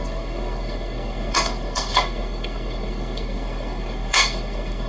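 A spoon clinking against a small glass bowl while mixing minced beef in its marinade: a clink about one and a half seconds in, two more close together near two seconds, and a louder one near the end, over a steady low hum.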